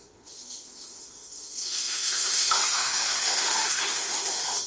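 Water poured from a glass jug into a pot of soaked green gram, splashing onto the beans. It starts with a brief trickle, grows into a fuller, steady pour about two seconds in, and stops abruptly just before the end.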